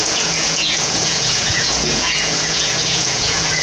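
Sliced onions sizzling steadily in hot oil in a kadai as they sauté.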